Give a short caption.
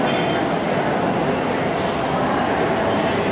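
Steady crowd babble: many overlapping voices with no single voice standing out, mixed with background noise.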